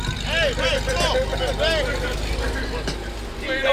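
Several people's voices talking and calling out over the steady low rumble of an idling vehicle engine; the rumble drops away about three and a half seconds in.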